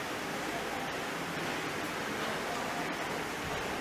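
Steady, fairly loud hiss of background noise with no distinct event in it: room and recording noise.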